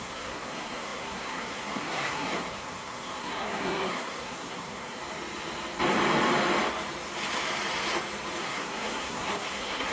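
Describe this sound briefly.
Oxy-acetylene torch flame hissing steadily as it heats a small piece of metal to a glow for forging.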